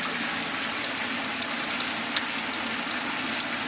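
Steady rain falling: a continuous hiss with scattered faint drop ticks, over a low steady hum.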